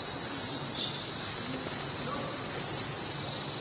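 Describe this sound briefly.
Steady chorus of insects.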